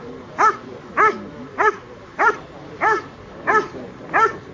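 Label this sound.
dog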